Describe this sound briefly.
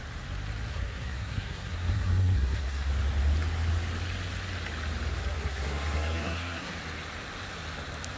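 Low rumble of an approaching diesel freight locomotive.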